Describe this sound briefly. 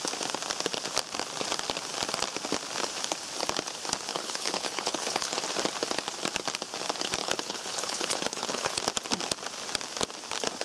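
Steady heavy rain from an approaching typhoon, with many close drops hitting.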